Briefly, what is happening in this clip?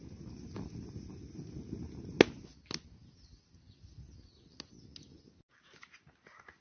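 A campfire crackling with a sharp pop.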